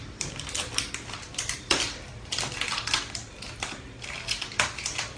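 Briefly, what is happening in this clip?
Small plastic Shopkins packet crinkling and crackling faintly as fingers pick and pull at it, in short irregular bursts.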